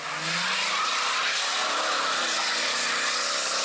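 Ford Crown Victoria Police Interceptor with its 4.6-litre V8 accelerating past on a wet road. The engine note rises under throttle over a loud, steady hiss of tyres on wet tarmac.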